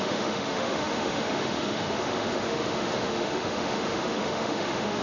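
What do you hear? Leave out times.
Jalebis deep-frying in a large iron kadai of hot oil: a steady sizzling rush with a low hum underneath.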